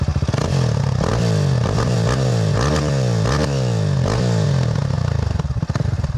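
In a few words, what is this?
motorcycle engine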